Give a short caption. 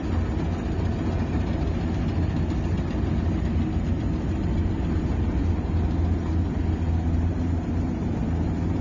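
Yanmar AW70GV combine harvester running steadily while cutting rice, heard up close.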